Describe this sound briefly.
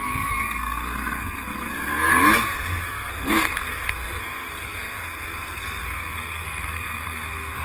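Dirt bike engine running under way on a rough trail, its revs rising and falling with the throttle.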